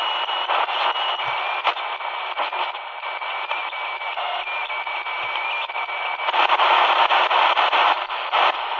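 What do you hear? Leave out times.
An XHDATA D-219 portable radio's small speaker giving out hissing static as it is tuned across the FM band, with a thin whistle running through it. Louder stretches come and go as signals briefly come through.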